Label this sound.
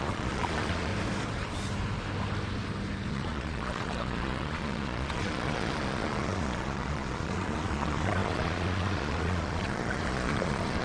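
outboard motor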